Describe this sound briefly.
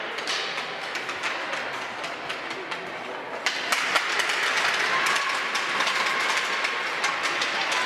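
Clapping and clattering in an ice hockey rink, applause mixed with sticks tapping on the ice.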